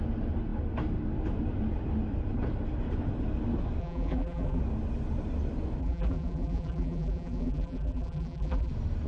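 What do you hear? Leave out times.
Class 205 'Thumper' diesel-electric multiple unit on the move, heard from the cab.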